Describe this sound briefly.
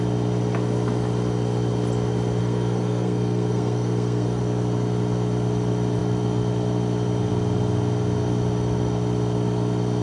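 Steady electrical hum with a faint buzz, unchanging throughout.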